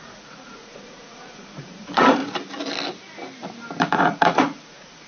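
Handling noise at a fly-tying bench: a sharp knock about two seconds in, with a brief rustle after it, then a quick run of three clicks and knocks near the end.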